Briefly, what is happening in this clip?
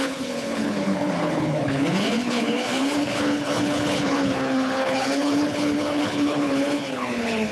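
Dodge Charger Police Package engine revving: the pitch drops and climbs, dips again.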